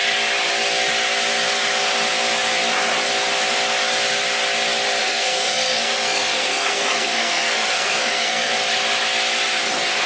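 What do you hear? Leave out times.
A few metal clanks as a steel cooking grate is slid out of a cabinet smoker.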